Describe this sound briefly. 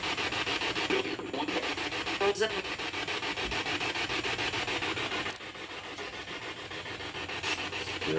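Spirit box, a radio rapidly sweeping through stations, hissing and crackling with static through a small external speaker. The static is steady and choppy, with a few brief breaks as the sweep jumps.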